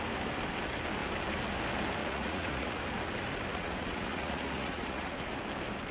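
Steady hiss of a car driving in the rain, heard from inside the cabin: tyres on the wet road and rain on the car.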